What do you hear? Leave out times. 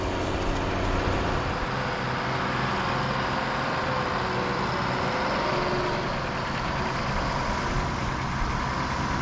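Diesel engines of big four-wheel-drive tractors working under load.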